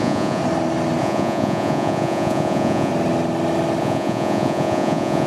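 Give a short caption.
Piper Archer II's four-cylinder Lycoming engine and propeller at full takeoff power, heard from inside the cockpit: a loud, steady drone through the takeoff roll, liftoff and initial climb.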